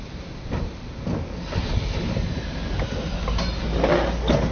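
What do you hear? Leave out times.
Several Euro Cargo Rail Class 186 electric locomotives coupled together passing close by, a low rumble growing louder as they near.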